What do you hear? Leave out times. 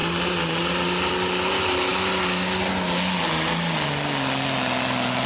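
Turbocharged International Harvester pulling tractor's diesel engine at full throttle, dragging a weight-transfer sled. The engine note holds steady.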